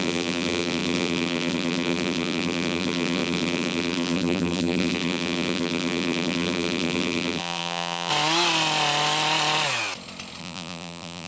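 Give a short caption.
Two-stroke chainsaw running, cutting fallen eucalyptus limbs.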